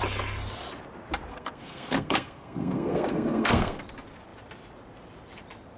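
A camper van door being shut: a few clicks and knocks, then a short rush and a slam about three and a half seconds in.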